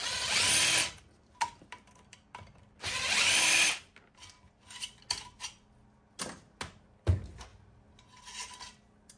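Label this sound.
power drill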